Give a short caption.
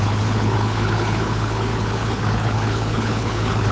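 Mahindra 265 DI tractor's three-cylinder diesel engine running steadily under load while puddling a flooded paddy field.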